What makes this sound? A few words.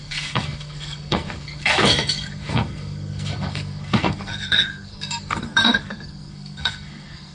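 debris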